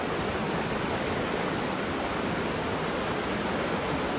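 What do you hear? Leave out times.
Small waterfall pouring over rocks into a pool.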